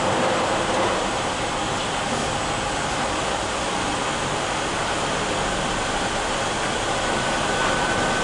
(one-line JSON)
{"title": "berlin, ohlauer str., waschsalon - 1st floor, washing machines", "date": "2018-02-17 18:05:00", "description": "Berlin, Ohlauer Str., laundry, 1st floor, ambience\n(Sony PCM D50)", "latitude": "52.49", "longitude": "13.43", "altitude": "40", "timezone": "Europe/Berlin"}